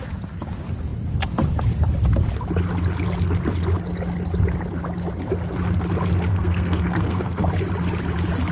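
A steady low motor hum starts about three seconds in and cuts off just before the end, over a rustling noise, with a couple of sharp knocks before it starts.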